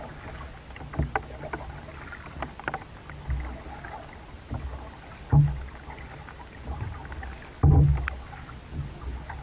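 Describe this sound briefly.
Kayak paddling: a double-bladed paddle dipping and dripping, with the water's splash and trickle around a plastic kayak. Half a dozen loud, hollow knocks fall at uneven intervals, the paddle or the boat's motion bumping the hull.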